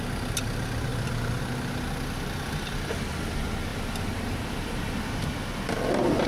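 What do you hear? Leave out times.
Vehicle engine idling with a steady low hum.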